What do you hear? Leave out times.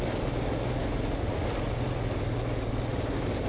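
Motorcycle engine running steadily at a constant, even pitch while riding a rough dirt road, heard from a helmet-mounted camera, with steady road and wind noise.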